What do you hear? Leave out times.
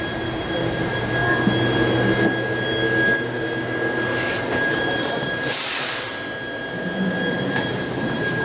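Steady interior noise of a Toyama Chitetsu 10030 series electric train car.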